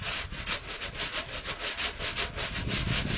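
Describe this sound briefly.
Quick, repeated scraping and rubbing strokes inside a stove pipe as burnt, puffed-up soot and tar is cleared out.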